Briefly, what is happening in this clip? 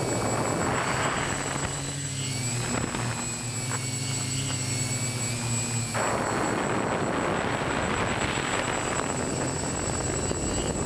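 A quadcopter's electric motors and propellers buzzing in flight, heard up close from its onboard camera. The pitch steps up and down as the motors change speed, with several spells of rushing noise.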